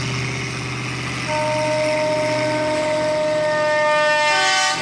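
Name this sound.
locomotive horn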